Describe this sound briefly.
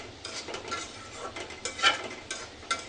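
A metal spatula scraping and clinking irregularly against a blackened karahi as a curry of eggplant, potato and chillies is stirred, over a steady sizzle from the pan.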